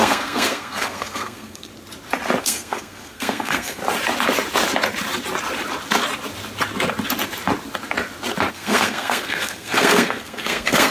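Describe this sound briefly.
Nylon fabric of an Ozark Trail 45-litre backpack rustling and crinkling in irregular bursts as it is handled, with its straps shifting and a few sharp clicks.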